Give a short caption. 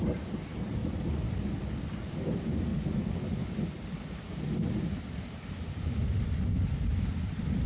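Thunderstorm.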